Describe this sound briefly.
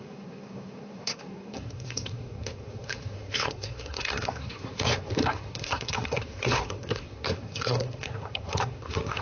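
Hands pressing and kneading slime.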